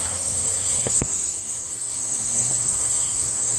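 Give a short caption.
Steady high chirring of insects.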